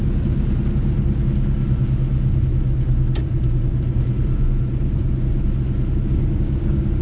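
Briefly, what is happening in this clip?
Mercedes-Benz truck's diesel engine running steadily under way, with low road rumble and a few faint clicks.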